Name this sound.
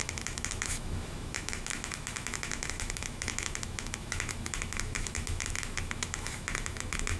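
fingernail tapping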